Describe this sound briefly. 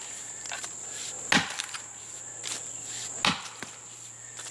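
Ax chopping into the front notch of a standing tree, clearing the felling notch.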